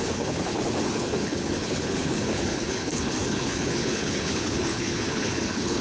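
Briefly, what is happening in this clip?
A Canadian Pacific mixed freight train's tank cars and flatcars rolling past, their wheels making a steady rumble and rattle on the rails.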